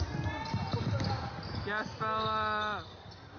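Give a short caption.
Basketball game in a large gym: a ball bouncing on the hardwood floor and sneakers squeaking, under a steady mix of players' and spectators' voices and calls that echo in the hall.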